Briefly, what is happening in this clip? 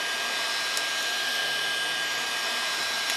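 A 1,500-watt Mastercraft heat gun running steadily, blowing hot air onto a steak: a constant rush of air with a thin, high, steady whine.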